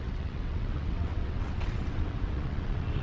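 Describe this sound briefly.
Steady city street background noise, mainly a low traffic rumble.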